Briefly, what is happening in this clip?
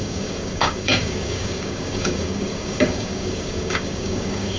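Wooden rolling pin rolling out dough on a countertop: scattered light taps and knocks as the pin and dough are handled.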